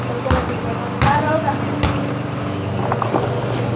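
An RC crawler truck knocking and bumping as it climbs over a car wheel and ramp: three sharp knocks in the first two seconds, over a steady low hum.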